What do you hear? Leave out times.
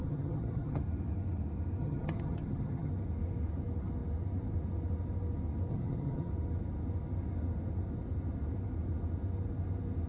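Airbus A320 cabin noise: a steady, loud low rumble of the engines and airflow, with a faint steady whine above it.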